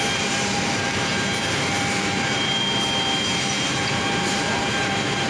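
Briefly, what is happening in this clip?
Multi-head automatic wood drilling machine running, its electric drill heads boring holes in a wooden chair part: a loud, steady machine whir with a high whine running through it.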